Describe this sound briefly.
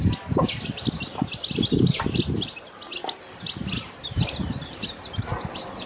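Newly hatched chicks peeping constantly in short, high chirps.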